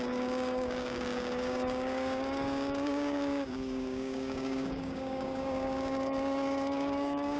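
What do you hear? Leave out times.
Racing superbike's engine heard from on board at full race pace.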